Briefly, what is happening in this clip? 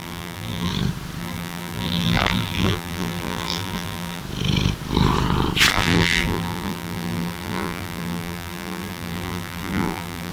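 Domestic cat purring faintly and steadily.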